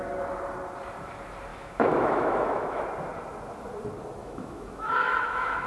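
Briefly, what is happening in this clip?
Sharp knocks of inline hockey pucks being struck and hitting hard surfaces, about ten of them at irregular intervals, each ringing on in a long echo around a large sports hall. Players' distant voices call out in between.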